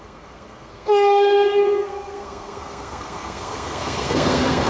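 Frecciarossa high-speed train sounds its horn once, a single note held for about a second, starting about a second in. The running noise of the approaching train then grows steadily louder.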